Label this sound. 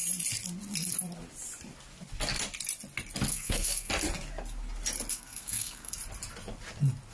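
keys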